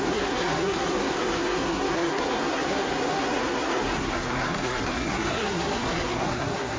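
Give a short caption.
Small 48 cc four-stroke engine of a mini chopper running under way.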